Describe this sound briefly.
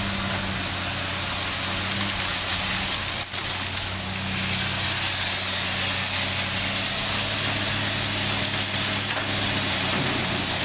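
Komatsu PC300 hydraulic excavator's diesel engine running steadily as it digs coal and swings to load a dump truck. A hiss rises and falls over the engine hum, and there are a few short knocks.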